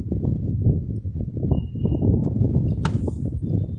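A steady low rumble throughout, with a single sharp click about three seconds in as a desktop RAM module is pressed down into its motherboard slot and the slot's retaining clip snaps shut.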